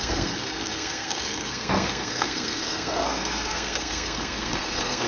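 Gene Cafe coffee roaster running: beans tumbling in its rotating drum with a steady rushing rattle, a few faint clicks among it.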